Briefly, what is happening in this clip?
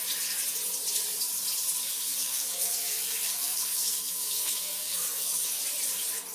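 Handheld shower spray running steadily onto a head and a tiled floor, water splashing as hair dye is rinsed out.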